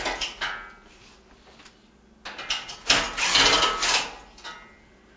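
Makita cordless drill running in two short bursts, backing out the screws that hold down a gas range's cooktop: one right at the start and another about two seconds in, each lasting a second or two.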